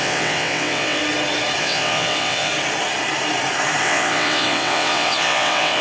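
CNC router spindle running steadily with a 4 mm bit, drilling a pattern of small holes into a plywood sheet.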